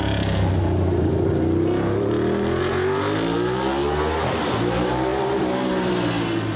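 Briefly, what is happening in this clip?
Motorcycle engines revving and accelerating hard, their pitch rising and falling again and again.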